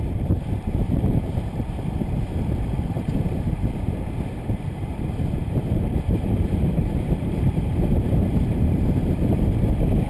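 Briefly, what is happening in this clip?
Wind buffeting the microphone of a camera on a road bike riding at speed: a loud, steady, churning rumble.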